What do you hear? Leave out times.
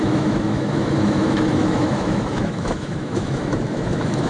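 Steady road and engine rumble of a moving car, heard from inside the cabin, with a few faint ticks.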